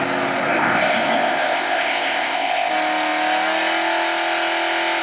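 Vortech-supercharged Ford Mustang engine revving up over about a second and a half, then held at steady high revs while the rear tyres spin in a burnout.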